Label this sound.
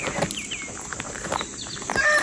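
rooster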